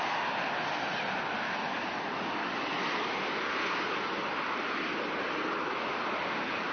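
AV-8B Harrier's Rolls-Royce Pegasus vectored-thrust turbofan running at hover power during a vertical landing: a loud, steady rushing jet noise that holds even throughout.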